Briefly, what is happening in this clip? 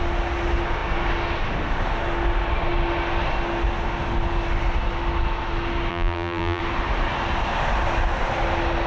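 Boeing 777-200ER's twin jet engines running at low power as the airliner taxis after landing: a steady whine over a broad rushing noise.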